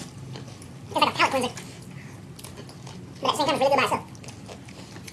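Chewing and slurping of jjajangmyeon noodles, broken twice by short bursts of voice, each well under a second, about a second in and about three and a half seconds in.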